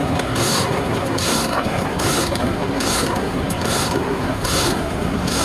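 Hand chain hoist hanging from a pole tripod, its chain rattling and pawl clicking in regular pulls a little more than once a second as it lifts a concrete utility pole.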